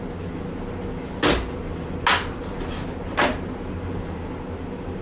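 Black plastic hard carrying case being unlatched and opened: three sharp plastic clicks, spread over about two seconds, over a faint steady hum.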